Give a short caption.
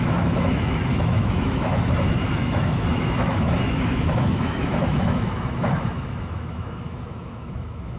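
Freight train of intermodal container wagons passing close by at speed: a loud rumble with the clatter of wheels over the rails.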